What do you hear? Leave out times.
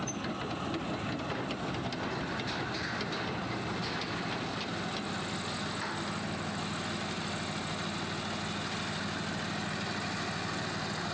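Tracked armoured tank driving onto a ferry.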